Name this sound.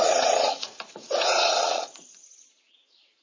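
anteater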